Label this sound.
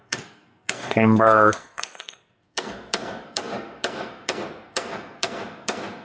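hammer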